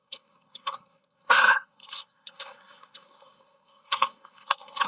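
Irregular clicks and light rattles, with one louder, longer rattle about one and a half seconds in.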